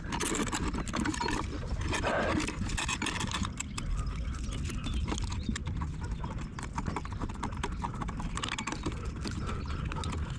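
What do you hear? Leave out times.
Stainless steel worm-drive hose-clamp strap clicking and rattling as it is threaded into its housing and its screw is turned with a nut driver.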